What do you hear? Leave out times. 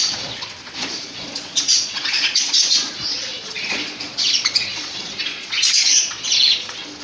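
A cage of budgerigars chirping and chattering without pause, in quick irregular bursts, with wings fluttering among them.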